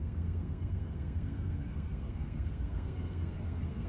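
Steady low engine drone with a faint high whine above it, and distant voices.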